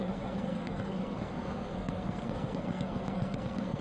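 Steady low electrical or mechanical hum of background room noise, with a few faint clicks scattered through it.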